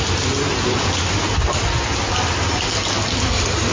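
Light rain falling and dripping, heard as scattered faint drips over a steady low hum, with one soft knock about one and a half seconds in.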